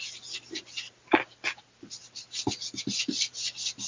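Stampin' Up! blending brush rubbing ink onto cardstock in quick, faint, even strokes, about five a second, from about two seconds in, with a soft knock just over a second in.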